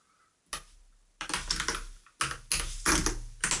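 Typing on a computer keyboard: a single keystroke just under a second in, then a quick run of keystrokes from about one and a half seconds in.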